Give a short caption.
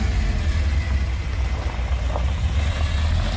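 Three-wheeled motorcycle's engine running as it rolls slowly along, a steady low rumble that swells briefly a few times.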